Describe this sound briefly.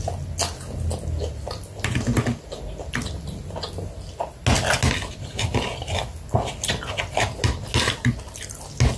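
Close-miked eating of spaghetti and garlic bread: steady chewing with wet mouth clicks and smacks, and a few louder crunchy bites.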